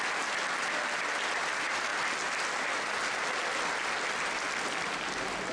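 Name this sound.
crowd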